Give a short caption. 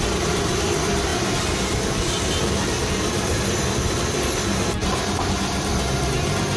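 Boondi batter drops deep-frying in a large karahi of hot oil: a steady, even sizzle.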